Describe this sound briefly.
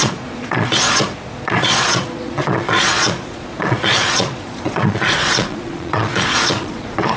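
A Japanese adjustable-angle chamfer plane (jiyū-kaku mentori kanna) cutting along the corner of a wooden stick in repeated hand strokes.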